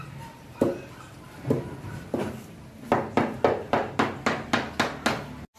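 A hard object knocking on ceramic tile, a few spaced knocks at first and then quicker, about four a second, for a couple of seconds. Just before the end, after a brief break, comes a single hammer blow on a chisel chipping up floor tile.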